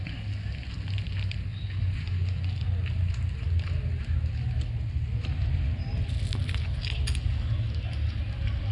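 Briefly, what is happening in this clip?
Outdoor wind buffeting a handheld microphone: a fluctuating low rumble.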